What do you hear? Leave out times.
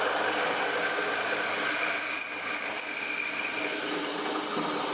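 Bench drill press running, its small twist bit drilling through a wooden workpiece.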